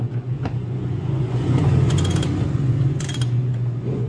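Socket ratchet clicking in two quick runs, about two seconds in and again a second later, while turning out a 12 mm bolt, over a steady low hum.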